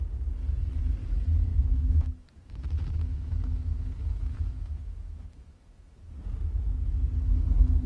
Sound effects > Objects / House appliances
Fingernails on side of matterss 3x then 3x different direction
The mattress fabric has a bit of texture, the first 3 scrapes were done against the texture grooves and produce a louder more aggressive sound. The next 3 scrapes were done in the direction of the grooves and resulted in a smoother sound. You can also hear an artifact: Especially at the end of scrape #1, in scrape #3, scrape #4 and scrape #6 there is a bit of resonance that comes from the recorder. I used my Zoom H1, and that resonance is the same that appears on recorder handling noise, if I am holing the recorder in my and. This happened because the recorder was physically on top of the mattress and thus was able to 'couple' with this object. The vibrations on the mattress made the recorder plastic case resonate. I did not realize that at the time, and I decided to keep the recording nonetheless (as a happy accident).
rubbing, mattress, friction, scrapping, Dare2025-08, fingernails